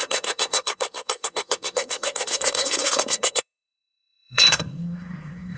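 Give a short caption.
Hand file rasping across the weld bead on a metal jigsaw housing clamped in a bench vise.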